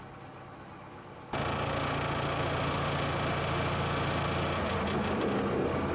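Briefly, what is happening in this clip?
An engine idling steadily with a low hum.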